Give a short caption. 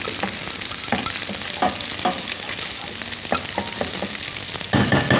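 Wire whisk scraping thick cream out of a metal saucepan.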